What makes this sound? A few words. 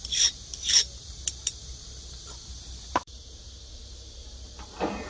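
file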